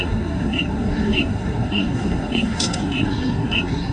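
Car cabin noise from the engine and road at low speed, steady and low-pitched. A light, regular tick repeats about every 0.6 seconds, with one sharper click about three seconds in.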